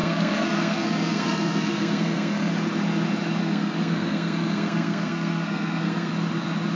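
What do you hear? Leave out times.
John Deere S680 combine harvester running under load as it harvests wheat and unloads grain through its auger, with the tractor pulling the chaser bin alongside.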